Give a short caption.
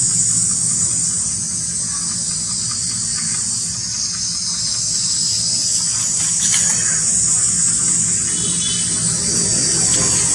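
Steady high-pitched drone of an insect chorus, with a few brief faint sounds now and then.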